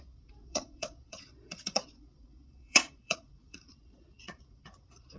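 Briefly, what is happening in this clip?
Kitchen work: irregular sharp clinks and knocks of utensils against dishes and pans, about twenty separate taps.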